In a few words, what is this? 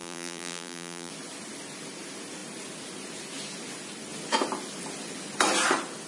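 spoon stirring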